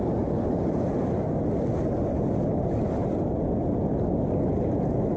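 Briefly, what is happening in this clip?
Loud, steady wind noise on the microphone over the wash of surf around the angler's legs.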